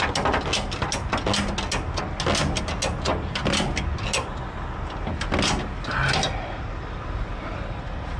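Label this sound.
tie-down strap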